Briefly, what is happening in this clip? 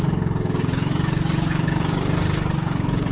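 Motorized outrigger fishing boat's engine running steadily and loudly under way, with the hiss of water and spray along the hull.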